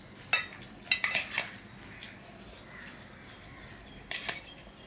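Steel spoon clinking and scraping in a stainless steel bowl as rice is scooped out: a sharp clink about half a second in, a quick cluster of clinks around a second to one and a half seconds in, and another near the end.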